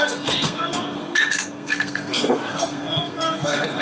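Ice cubes and a metal barspoon clinking in a glass mixing glass as a cocktail is stirred, in irregular light clinks.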